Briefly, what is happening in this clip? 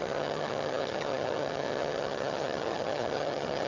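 Steady, loud background din of a busy street-food stall: a dense, even noise with no distinct events.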